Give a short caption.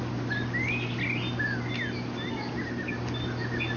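Small birds chirping continuously, many short quick calls overlapping, over a steady low hum.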